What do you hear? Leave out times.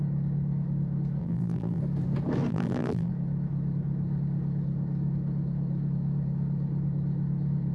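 Car engine idling with a steady low hum heard from inside the cabin, while the windshield wipers sweep the rain-wet glass on an intermittent setting.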